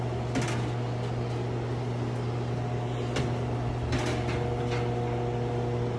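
Steady electric motor hum, like a ventilation fan running, with a faint higher whine coming in about three seconds in. A few sharp clicks sound over it, one near the start and two a little past the middle.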